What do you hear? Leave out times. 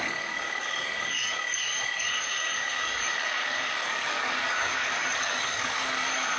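Handheld power tool cutting through a metal camera pole.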